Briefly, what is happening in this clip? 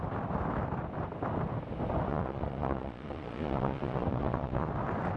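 Twin-engine turboprop aircraft passing on the runway.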